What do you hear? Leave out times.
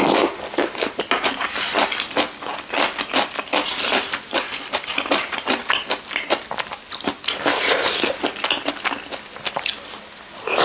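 Close-miked mouth sounds of someone eating spicy stir-fried octopus with thick glass noodles and rice: rapid, wet clicking and crunching of biting and chewing.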